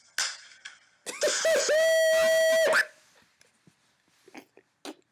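A sharp smack of a hand on a man's bald head, followed by a loud, high-pitched scream that bends, then holds one pitch for about a second and a half and cuts off abruptly.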